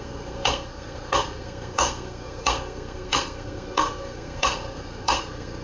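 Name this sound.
hammer on anvil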